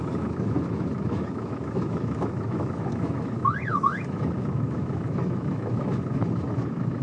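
A converted van running on steel wheels as a rail draisine, heard from inside the cab: a steady low engine and running noise as it moves slowly along the track. A little before the middle comes a brief high squeal that rises and falls twice.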